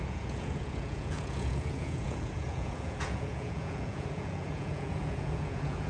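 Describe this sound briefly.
Kanto Railway KiHa 532 diesel railcar idling at the platform, a steady low engine hum, with a few sharp clicks over it.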